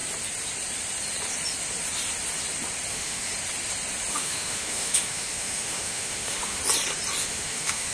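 Steady hiss of background noise with a few brief, soft mouth sounds of someone chewing and smacking while eating rice by hand.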